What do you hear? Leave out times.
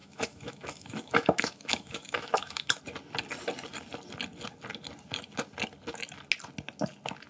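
Close-miked chewing and crunching of food, a rapid run of crisp crackles and mouth sounds.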